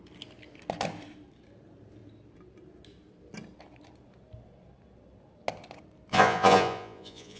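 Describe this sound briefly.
Handling noise from small toy cars being picked up and set down by hand: scattered clicks and knocks with short bursts of rustling and scraping.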